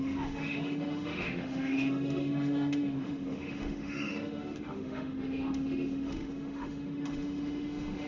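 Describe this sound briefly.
Interior of a 2012 Alexander Dennis Enviro400 double-decker bus under way: a steady engine and driveline drone that shifts slightly in pitch a few times. Passengers' voices, including a high-pitched one, sound over it.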